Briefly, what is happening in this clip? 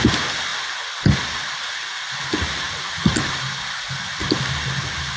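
Computer keyboard being typed on: irregular sharp key clicks in small clusters with short pauses, over a steady background hiss.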